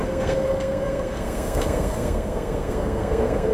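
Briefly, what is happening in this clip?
Tokyo Metro 02 series subway car with its original Toshiba IGBT-VVVF inverter, heard from inside the car while running.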